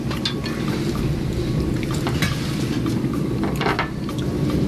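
A few light, sharp clicks and clinks of plates and utensils while eating, over a steady low background hum.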